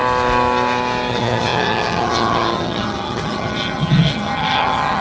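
Radio-controlled model airplane engine running steadily, a continuous buzzing drone. A brief low thump about four seconds in.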